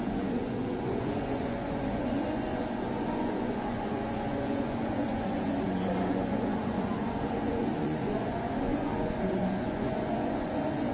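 FEMCO WBNC-100 CNC table-type boring machine running with its spindle headstock traversing up the column: a steady mechanical hum with several held tones over a rumble.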